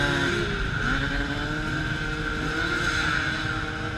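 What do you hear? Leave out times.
A stream of dirt bikes and scooters riding past close by: many small motorcycle engines buzzing and revving over one another, their pitches rising and falling.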